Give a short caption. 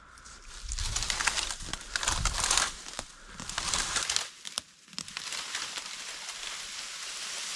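Power saw cutting branches from a fallen tree: the motor runs under load in a few bursts.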